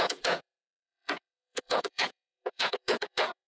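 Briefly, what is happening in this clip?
Small magnetic balls clicking as slabs of them snap onto a wall built of the same balls: sharp clacks in quick clusters of two to four, with short silent gaps between.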